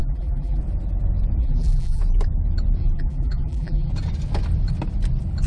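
Low, steady in-cabin rumble of a Kia Carnival minivan driving slowly through a U-turn, with a few light clicks and rattles scattered through it.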